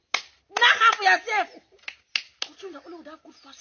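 A woman's excited vocal outburst, set off by a few sharp hand slaps: one just after the start, another about midway and one near the end.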